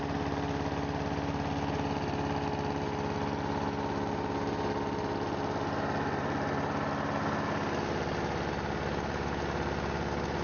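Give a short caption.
Honda GXV120 118 cc OHV vertical-shaft engine of a Honda HR 214 lawn mower running steadily with the mower standing still.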